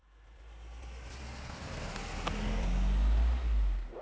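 A car speeding toward and past the camera, with a deep rumble that grows steadily louder from silence to a peak near the end, then cuts off.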